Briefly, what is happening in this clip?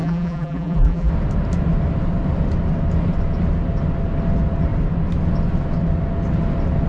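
Volvo FH 540 truck's 13-litre straight-six diesel running steadily at cruise, with road rumble, a faint steady whine and scattered light clicks.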